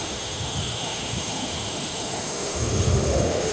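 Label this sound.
ocean surf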